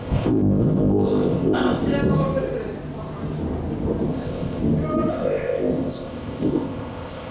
Cloudy summer day in Buftea, inside Mediapro film studios.
Buftea, Romania, 18 July, ~18:00